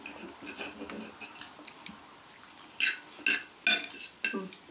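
Fork and knife clinking and scraping against ceramic plates: faint small clicks at first, then a quick run of sharp clinks from a little past halfway.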